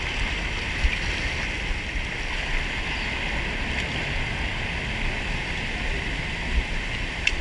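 Steady wash of ocean surf breaking and draining over a rocky shore ledge.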